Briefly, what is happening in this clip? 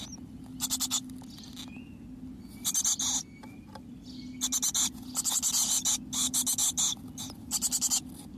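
A chickadee scratching and shuffling in its nest material inside a nest box.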